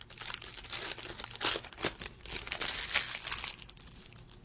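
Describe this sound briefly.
Foil trading-card pack wrappers crinkling and tearing as packs are ripped open, in irregular bursts, with cards being handled and shuffled in between.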